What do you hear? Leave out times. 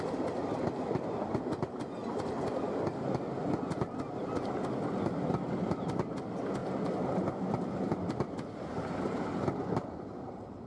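A heritage passenger train of chocolate-and-cream coaches passing close by, wheels clicking rhythmically over the rail joints.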